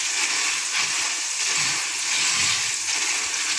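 Soaked chana dal deep-frying in hot oil, sizzling steadily as it is stirred with a spatula in a mesh strainer basket; it is in its last seconds of frying, almost crisp.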